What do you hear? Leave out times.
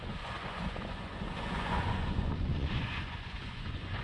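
Wind buffeting the microphone of a skier on the move, a steady low rumble, with skis scraping the snow in a few short hisses.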